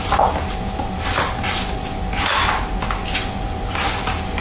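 Kitchen knife slicing Chinese broccoli on a cutting board: several faint, irregular knocks of the blade, the loudest about halfway through.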